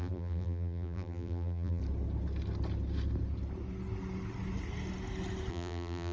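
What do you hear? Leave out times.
A motor boat's engine running with a steady low rumble and hum.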